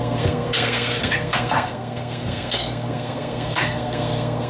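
A metal biscuit cutter clicks and clinks several times as it is pressed and twisted through biscuit dough onto the counter, the sharpest click near the end, over a steady low hum.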